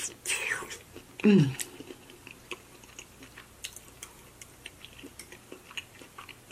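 Close-miked mouth chewing a soft mouthful of shrimp and grits: faint, scattered small wet clicks and smacks, with a brief "mm" about one and a half seconds in.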